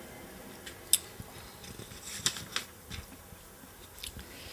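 Book pages being turned and handled close to a microphone: a few short paper rustles and clicks, the sharpest about a second in.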